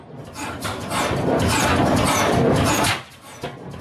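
Twin-cylinder slide-valve, flame-ignition hit-and-miss gas engine running loud, with a rapid, rasping run of firing strokes that drops off near the end as it coasts, then one sharp stroke at the very end.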